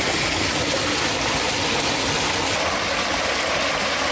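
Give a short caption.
Mountain stream water running and trickling over rocks in a steady rush.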